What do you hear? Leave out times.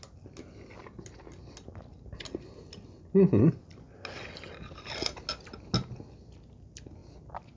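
A person eating instant noodles: chewing, with many small clicks of chopsticks against a ceramic bowl.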